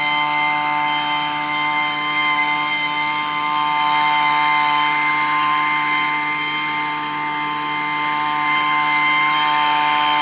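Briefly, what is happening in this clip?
Handheld two-stroke vacuum leaf blower running steadily with a constant pitched drone, blowing diatomaceous earth powder.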